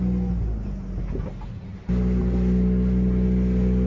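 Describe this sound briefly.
Motorboat engine running steadily at speed.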